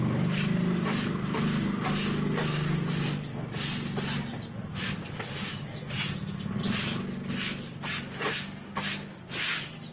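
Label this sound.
vehicle engine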